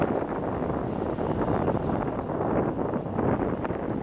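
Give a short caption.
Freight train of autorack cars rolling past: a steady rumble of steel wheels on rail, with constant rapid clacking and rattling from the cars.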